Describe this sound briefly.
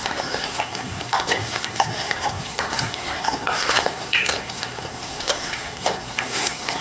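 Two dogs licking food off a plastic board.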